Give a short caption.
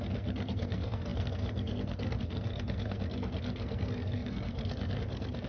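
Offshore racing powerboat's engine idling at low speed: a steady low rumble with a fast, even rhythm.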